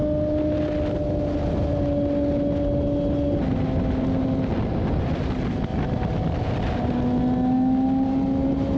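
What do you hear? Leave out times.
BMW S1000RR's inline-four engine running at cruising speed from the rider's seat, its pitch climbing slowly under throttle.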